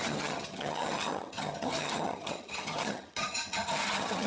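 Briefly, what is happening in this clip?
Metal scraper scraping dried thinset off the exposed subfloor, mixed with ceramic hexagon tiles clinking and clattering as they are lifted and set down.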